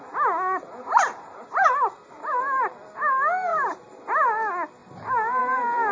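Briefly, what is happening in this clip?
Five-day-old German Shepherd puppies whimpering and crying: a string of about seven high whines that rise and fall in pitch, the last one the longest.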